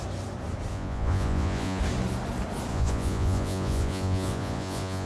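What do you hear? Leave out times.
A board eraser wiping chalk off a chalkboard.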